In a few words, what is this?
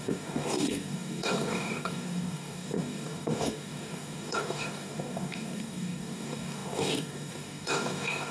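spoon and bowl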